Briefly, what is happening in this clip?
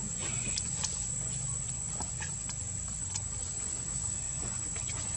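Insects droning steadily at one high pitch over a low rumble, with a few faint ticks and rustles.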